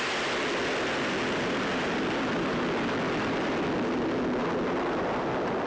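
C-130 Hercules four-engine turboprop transport's engines at takeoff power, a steady roar that slowly loses its high end as the aircraft moves away down the runway.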